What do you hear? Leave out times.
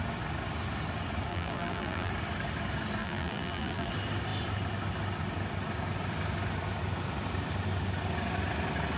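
Diesel locomotive hauling a passenger train pulls out and approaches, its engine hum growing louder as it draws near and passes.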